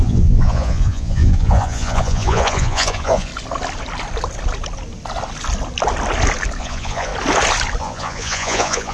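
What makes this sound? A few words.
water splashing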